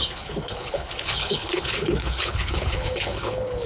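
Puppies mouthing and chewing at a wooden board, with scattered sharp clicks of teeth and claws. A few soft, low calls come about halfway through, and one drawn-out call comes near the end.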